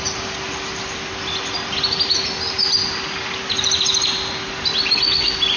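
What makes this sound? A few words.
canary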